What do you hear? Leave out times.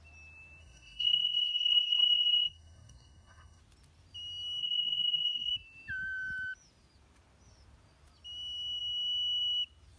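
Caged songbird singing a repeated phrase.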